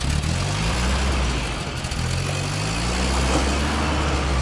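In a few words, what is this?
van engine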